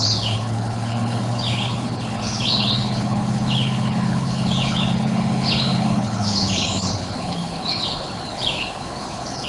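A small bird chirping in short repeated bursts of high notes, over a low steady drone that fades out about six and a half seconds in.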